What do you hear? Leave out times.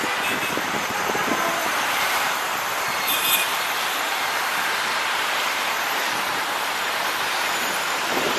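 Steady city traffic noise with a few short horn toots.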